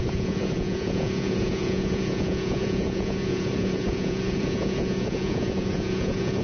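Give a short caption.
Speedboat engine running steadily at cruising speed, an even drone heard from inside the covered passenger cabin, with wind rushing past.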